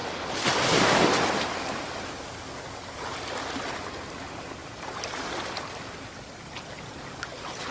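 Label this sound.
sea waves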